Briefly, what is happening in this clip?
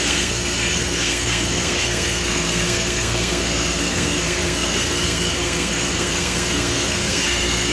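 Sandblasting in an abrasive blast cabinet.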